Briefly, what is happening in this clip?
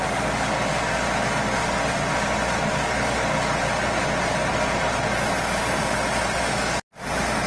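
Metal lathe running steadily while its tool cuts a metal conveyor shaft, a constant machine drone with cutting noise.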